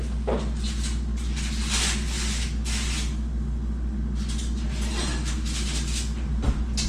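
Rustling and light scraping as a foil-wrapped packet is set on an oven rack, over a steady low hum, then a sharp knock near the end as the oven door is shut.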